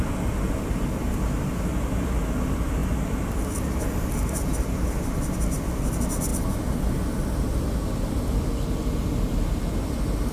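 Steady cabin noise of a Boeing 737-800 airliner on final approach: an even low rumble of engines and airflow, heard from inside the cabin.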